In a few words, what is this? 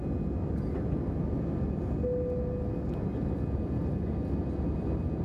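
jet engine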